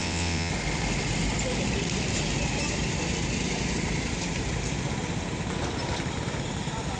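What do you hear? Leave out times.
Indistinct voices over passing road traffic.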